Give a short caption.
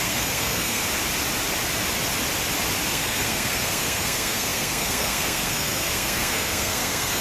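Waterfall: a tall cascade of water falling down a rock face, a steady, even rush of water.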